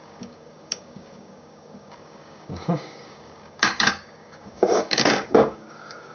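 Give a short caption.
Cutters snipping excess component leads on a soldered circuit board.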